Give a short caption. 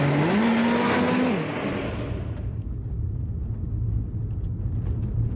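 Car engine revving hard and accelerating, its pitch climbing in two steps.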